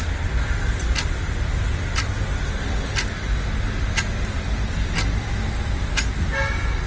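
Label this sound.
clock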